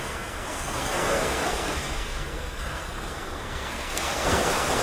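Small waves lapping and washing up onto the sand, with wind buffeting the microphone. A fuller wave washes in a little after four seconds in.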